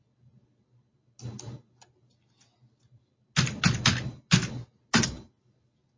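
Typing on a computer keyboard: a few key clicks about a second in, then a quicker, louder run of keystrokes from about three to five seconds in.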